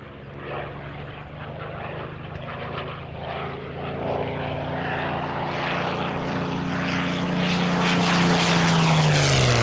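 Supermarine Spitfire Mk IX's Rolls-Royce Merlin V12 engine growing steadily louder as it comes in on a low pass, its pitch dropping sharply near the end as it flies by.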